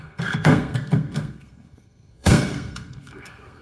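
Hand pop-rivet tool worked with a few squeezes of its handles in the first second or so, then one sharp, loud crack about two and a half seconds in as the rivet's mandrel snaps off and the rivet sets in the sheet-metal floor.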